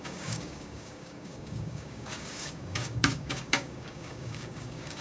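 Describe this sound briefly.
Hand brush sweeping clipped dog hair across a grooming table: irregular scrubbing strokes with many short sharp clicks and taps among them.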